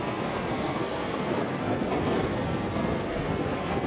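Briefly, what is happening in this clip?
Steady sea surf washing on the shore, mixed with wind rumbling on the microphone.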